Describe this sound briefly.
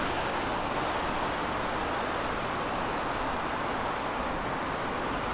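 Steady rushing noise of road traffic on a city street, with no distinct events standing out.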